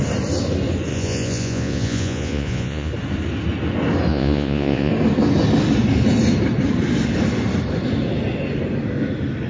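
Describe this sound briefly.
Double-stack intermodal well cars loaded with shipping containers rolling past, a steady rumble of steel wheels on the rails.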